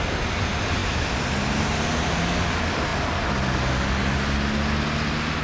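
Boeing 777-300ER's twin GE90-115B turbofans at takeoff thrust, heard from behind as the airliner rolls away down the runway: a steady deep rumble of jet exhaust, easing slightly near the end.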